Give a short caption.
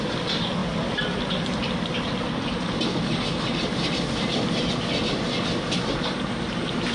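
Steady rumble and hum of a commercial gas wok burner under a huge wok of beef and tripe in broth, with the broth bubbling and popping in small clicks.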